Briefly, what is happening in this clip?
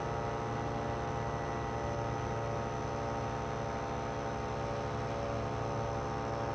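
Powered paraglider's engine and propeller running steadily in flight.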